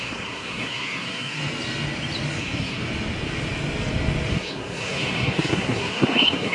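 Outdoor ambience with a steady low hum that cuts off about four and a half seconds in, under a few faint short bird chirps; two quick chirps a second before the end are the loudest sounds.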